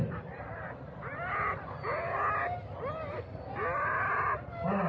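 Harnessed sled dogs yelping and howling in excitement at a race start, a rapid string of rising-and-falling cries, with a few deeper cries at the start and near the end.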